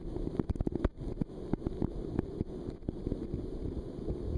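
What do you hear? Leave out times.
Canyon waterfall pouring and splashing straight onto the camera and its microphone.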